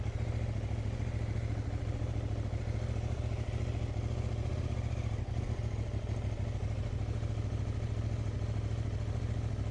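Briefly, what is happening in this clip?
CFMOTO 800NK motorcycle's 799 cc parallel-twin engine running steadily, with no revving.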